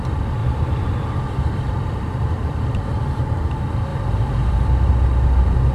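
Interior cabin sound of a 1976 Chevrolet Caprice Classic with its V8 engine driving slowly in traffic: a steady low engine and road rumble, swelling slightly near the end.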